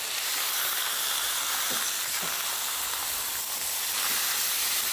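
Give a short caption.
Pork offal sizzling on a large hot iron griddle, a steady dense hiss with scattered small clicks.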